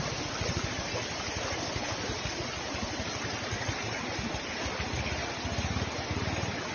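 Small motorcycle engine chugging at low revs as it picks its way off through water running over a rocky road, fading as it moves away and getting louder again for a moment about five and a half seconds in. Water rushes across the road underneath.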